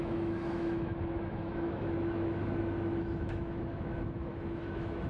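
Air China Airbus A330's twin jet engines running at low thrust as the airliner rolls along the runway: a steady rushing noise with a constant droning tone.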